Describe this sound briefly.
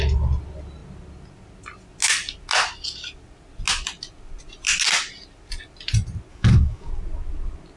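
Irregular sharp clicks and taps from handling a Samsung Galaxy A70's frame and display as they are fitted together, with a few dull knocks.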